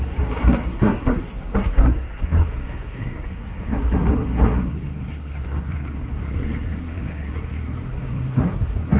Severodvinsk, Russia - railway crossing
Railway crossing.
Железнодорожный переезд на проспекте Морском.
Severodvinsk, Arkhangelsk Oblast, Russia